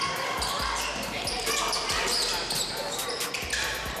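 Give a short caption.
Basketball being dribbled on a hardwood gym floor during play, with a run of short knocks, under players' and spectators' voices echoing around the hall.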